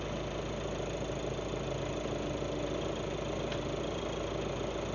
Sound effects > Vehicles
2022 Peugeot 3008 1.5L BlueHDi diesel engine starts, idles, revs to about ~3000 RPM and shuts off. Recorded from my phone with the Dolby On app, front of vehicle near hood (hood closed, Dolby enhancement turned off in this recording because it made the audio sound weird.) #0:15 - small rev (~1500 RPM) #0:17 - big rev (~3000 RPM) #0:20 - mid rev (~2000 RPM)